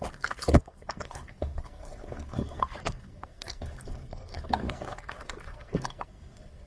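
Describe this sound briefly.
A dog eating food off a fork: wet smacking and chewing with many short crunching clicks.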